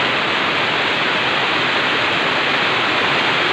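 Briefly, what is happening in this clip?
Heavy rain falling steadily: a loud, even hiss with no breaks.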